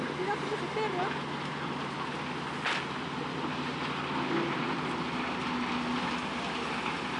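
Steady rushing noise from the swollen, flooding river at the bank, with a low steady engine drone underneath, likely heavy machinery. A single sharp knock comes about two and a half seconds in.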